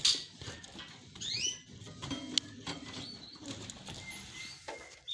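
Pet canaries in a wire cage giving scattered short chirping calls, some sweeping upward in pitch. A few sharp rustles and clicks come from wing flutters and movement on the perches.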